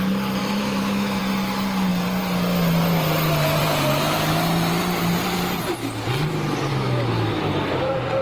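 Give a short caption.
Turbocharged diesel engine of a Case IH Light Pro Stock pulling tractor running at full throttle under load while dragging the sled, its note high and steady.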